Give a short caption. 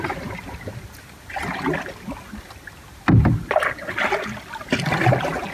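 Kayak paddle strokes in calm water: the blade dipping and pulling.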